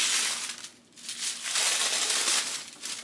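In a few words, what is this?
wrapping paper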